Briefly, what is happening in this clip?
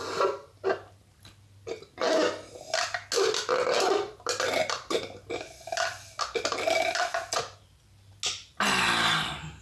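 Drink being sipped through a straw in a series of slurps and gulps.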